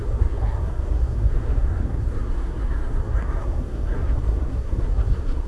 Green Ln, Malton, UK - pink-footed geese ...
pink-footed geese ... parabolic ... birds flying north-west ... whiffle turn right ... lose height rapidly ... immediately return to level flight ... continue overhead and heading north-west ... wing beats can be heard ... bird calls from ... wren ... pied wagtail ... crow ... dunnock ... chaffinch ... blackbird ... pheasant ... yellowhammer ...
Yorkshire and the Humber, England, United Kingdom, 18 November 2019